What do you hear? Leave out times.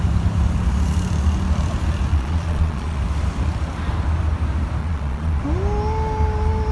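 A steady low rumble throughout.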